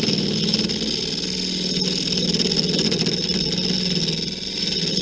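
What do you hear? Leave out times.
WEN 3421 mini lathe spinning a wood blank with a rasp held against it: a loud, steady rasping scrape.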